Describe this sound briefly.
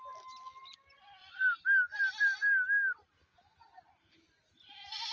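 Animal calls: a long thin cry.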